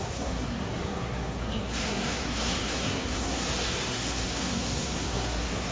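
Haas VF-2 CNC vertical machining center running while its table traverses slowly along the X axis: a steady mechanical hum, with a hiss that grows louder about two seconds in.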